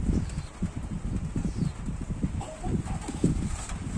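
Irregular muffled knocks and bumps of glasses and water being handled on a table, as a glass of cold water holding a colour-changing toy car is set in place.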